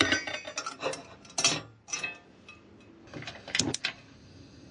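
Stainless steel cookware clanking and clinking as pieces are handled and set down on a gas cooktop: several sharp metal knocks over the first four seconds.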